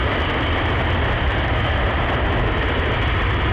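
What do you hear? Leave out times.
Rolls-Royce Trent 1000 turbofans of a Boeing 787-8 running at takeoff thrust: a loud, steady jet roar through the takeoff roll and lift-off.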